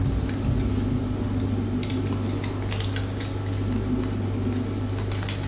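Ryobi Excia spinning reel with its handle being cranked, the rotor turning with a faint, smooth whirr, a sign of soft, good winding action. A few light clicks of the reel being handled come about two, three and five and a half seconds in.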